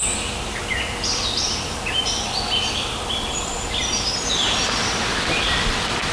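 A songbird singing a rapid string of short, high notes that step up and down in pitch, thinning out after about four seconds, over a steady low rushing background. There are a couple of soft clicks near the end.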